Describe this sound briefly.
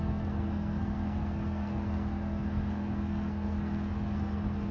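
Triumph Tiger 900 Rally Pro's three-cylinder engine with its stock exhaust, heard from the rider's seat while cruising at a steady throttle. The engine note holds one even pitch throughout, with no revving up or down.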